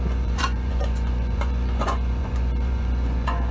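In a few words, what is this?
screwdriver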